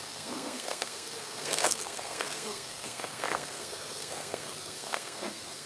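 Honey bees buzzing in flight around a Langstroth hive entrance, a steady low hum, with a short hiss about two seconds in.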